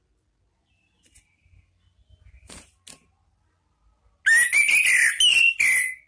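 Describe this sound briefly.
Orange-headed thrush singing loud whistled phrases.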